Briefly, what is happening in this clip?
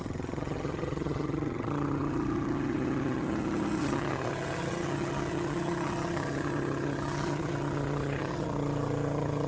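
Can-Am ATV engine running under load through mud.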